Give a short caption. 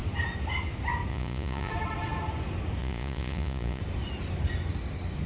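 Birds chirping in scattered short calls over a steady high-pitched insect drone and a low background rumble.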